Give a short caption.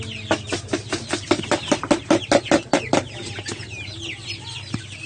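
A flock of young Rhode Island Red chickens peeping with short, high, falling chirps and clucking.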